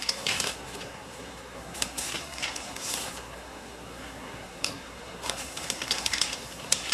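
Colored pencil rubbed across paper in short scratchy strokes, coming in a few bursts with pauses between.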